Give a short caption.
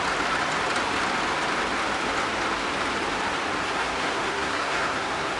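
Heavy rain falling steadily on a wet balcony floor and palm fronds.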